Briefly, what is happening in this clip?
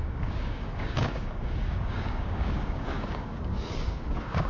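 Wind buffeting a bike-mounted camera's microphone while riding, a dense steady rumble with a few short gusts or puffs on top.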